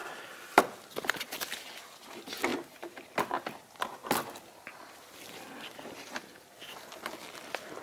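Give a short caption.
Scattered clicks, knocks and rustling from a Ford Focus Mk3 radial engine air filter and its plastic housing being handled, as the filter edge is worked into its groove by hand.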